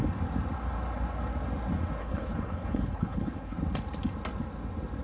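Wind buffeting a phone's microphone during a bicycle ride, a steady low rumble, with a few brief clicks about three and a half seconds in.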